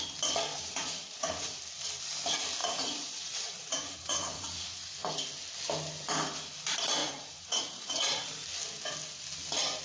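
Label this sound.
stir-frying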